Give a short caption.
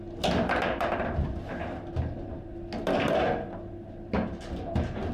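Table football in play: sharp knocks and clacks of the ball against the plastic players and the table.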